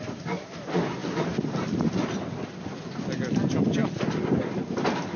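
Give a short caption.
Small saddle-tank steam locomotive moving slowly past at close range, with irregular clanks and knocks from its running gear and wheels.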